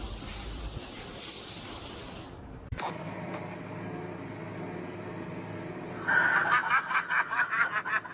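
Water hissing as it sprays out of a squat toilet, cutting off about two and a half seconds in. Then a steady low hum with a tractor in view, and a person laughing in quick bursts for about two seconds near the end.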